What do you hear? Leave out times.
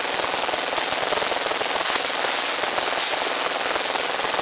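Small engine driving a rebar bending machine, running steadily at speed with a dense, rapid rattle.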